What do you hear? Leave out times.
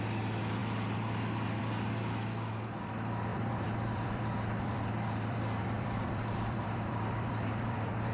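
Disc mower conditioner cutting hay behind a tractor: the spinning cutter discs and conditioning rollers make a loud, steady, noisy din.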